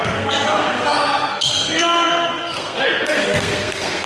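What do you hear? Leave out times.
Live indoor basketball game heard from the court: a ball bouncing on the hardwood floor with repeated sharp thuds, sneakers squeaking, and players' indistinct shouts. It all echoes in the large gym.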